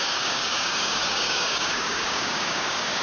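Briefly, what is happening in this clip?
Mountain waterfall falling down a rock face and its stream rushing over stones below: a loud, steady rush of water.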